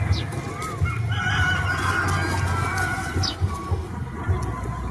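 Domestic fowl calling: one long pitched call starting about a second in and lasting about two seconds, with a few short high chirps around it.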